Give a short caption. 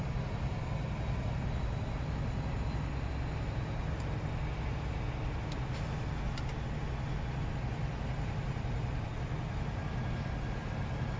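Semi-truck's diesel engine running steadily at a low, even drone as heard inside the cab, over constant road noise.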